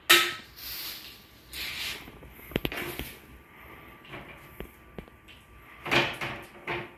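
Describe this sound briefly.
Scattered knocks and clunks of painting gear being handled: a paintbrush on an extension pole and a metal paint can being moved and set down.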